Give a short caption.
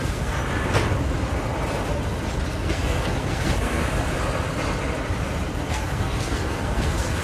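Freight train's loaded container wagons rolling past: a steady rumble of steel wheels on rail with occasional knocks.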